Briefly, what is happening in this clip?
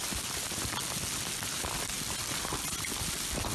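Sleet falling: a steady hiss dotted with irregular small ticks.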